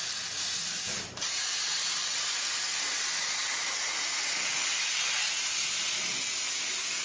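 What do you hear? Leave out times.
Hypertherm Powermax45 plasma cutter running, a steady loud hiss of air and arc as the torch cuts through the sheet-steel quarter panel.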